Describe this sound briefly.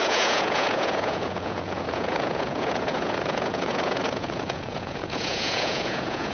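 Freefall wind rushing over the camera microphone during a tandem skydive: a loud, steady rush that swells and eases.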